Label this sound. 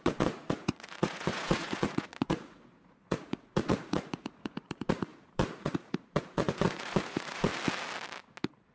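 fireworks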